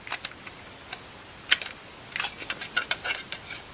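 Hard white plastic model-kit parts, the cab and hood of a 1:25 Mack DM600 kit, clicking and tapping against each other as they are handled and separated after a test fit. A few light clicks at first, then a busier run of small clicks in the second half.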